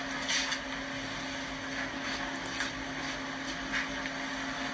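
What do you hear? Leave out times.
A steady low hum with scattered light clicks.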